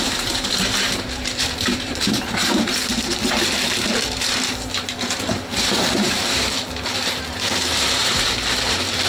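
Clear plastic packaging crinkling and rustling as a helmet case wrapped in a large plastic bag is handled, with sharp crackles throughout, the loudest about two and a half seconds in.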